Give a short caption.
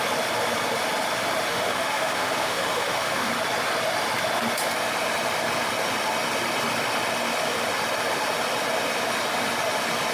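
Steady whir of a pet hair dryer running through the grooming.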